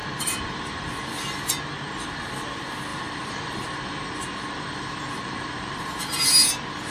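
Metal lathe turning a cast iron brake drum: the machine runs with a steady hum while the cutting tool scrapes the iron. Short high scrapes come and go, with a louder one about six and a half seconds in.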